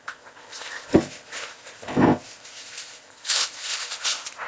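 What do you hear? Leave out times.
Aluminium foil crinkling and rustling in repeated short bursts as a sheet is handled, unfolded and pressed down over a glass baking dish.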